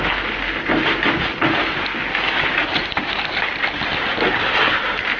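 Hands kneading moist groundbait of sweetcorn and canned fish in a plastic bucket: irregular rustling and squishing with small knocks.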